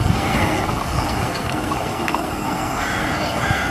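Outdoor ambience: a steady low rumble of wind on the microphone, with a few faint bird calls and a single small click about halfway through.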